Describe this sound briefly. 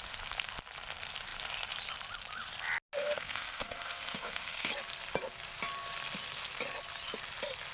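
Sliced onions frying in hot oil in an aluminium wok.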